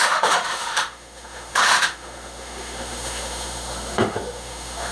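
Metal baking pan handled and set down on a granite countertop: a few clattering knocks, a short scraping rush about two seconds in, and a single sharp knock about four seconds in, over a steady low hum.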